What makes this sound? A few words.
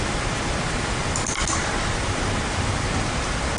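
computer mouse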